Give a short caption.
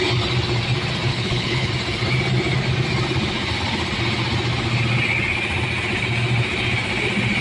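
2024 third-generation KTM 390 Duke's 399 cc single-cylinder engine idling steadily.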